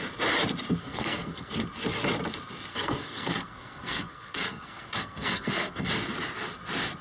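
Irregular scraping, rubbing and creaking as a freshly cured fiberglass kayak piece is worked loose from its mould, with wooden knocks among it. The loudest knock comes about half a second in.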